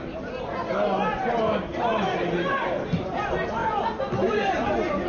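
Indistinct chatter of many overlapping voices, with no single clear speaker.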